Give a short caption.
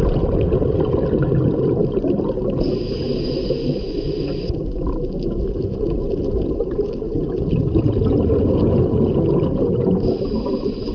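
Underwater scuba breathing heard through the camera housing: a continuous low bubbling rumble.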